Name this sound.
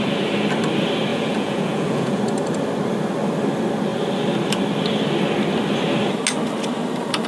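router table fence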